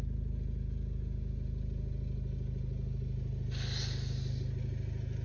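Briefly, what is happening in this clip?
Car engine running steadily at low speed, a low even rumble.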